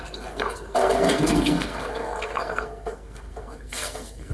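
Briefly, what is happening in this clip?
Water from a tap splashing into a sink as someone washes their face with their hands, with drips and splashes.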